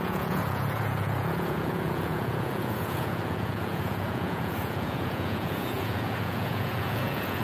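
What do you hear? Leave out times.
Street traffic.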